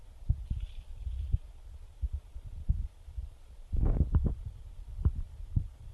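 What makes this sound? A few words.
handling noise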